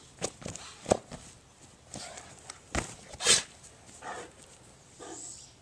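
Great Dane pawing at and batting a basketball on a grass lawn and bounding about: a series of dull thumps and footfalls, with the sharpest knocks about a second in and about three seconds in.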